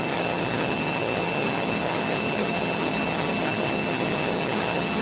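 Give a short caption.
Steady industrial din of a fourdrinier paper machine running: an even rushing noise with a constant low hum and a steady high whine.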